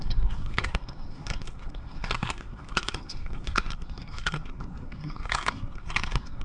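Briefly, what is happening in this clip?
Large dog eating raw meat.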